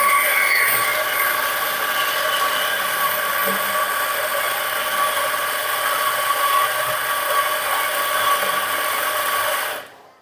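Coffee grinder motor running steadily with a whirring hiss as ground coffee is dosed into the portafilter, with a few faint light knocks. The sound cuts off abruptly near the end.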